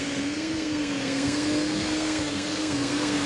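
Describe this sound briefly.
Valmet pro stock pulling tractor's turbocharged Sisu diesel engine running flat out under load during a pull: a steady, loud drone that wavers slightly in pitch.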